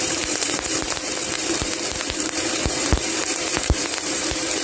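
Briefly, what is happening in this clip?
Stick (SMAW) welding arc crackling steadily with many fine pops as the electrode burns in an overhead joint.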